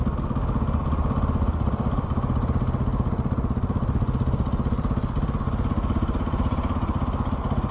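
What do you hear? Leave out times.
KTM 500 EXC Six Days single-cylinder four-stroke engine running as the motorcycle is ridden through traffic.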